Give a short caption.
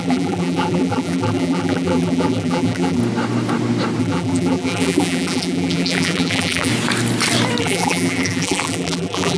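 A dog panting in a quick, even rhythm.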